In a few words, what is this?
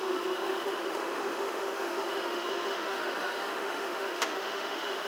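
RC tank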